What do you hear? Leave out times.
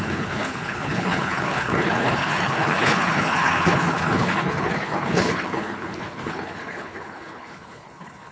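Ford F-250 diesel pickup truck's engine running as the truck drives away down the driveway.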